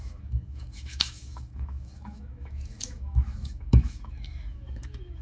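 Fingers rubbing and pressing transfer tape down onto a vinyl decal sheet to burnish it by hand, with no scraper: soft scratchy rubbing with a few sharp clicks and crackles of the tape and backing.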